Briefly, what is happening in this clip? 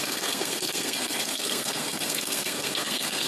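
Steady splashing of water running into a koi pond.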